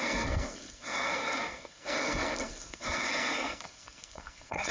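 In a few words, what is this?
breathing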